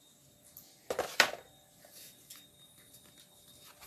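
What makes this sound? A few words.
art panel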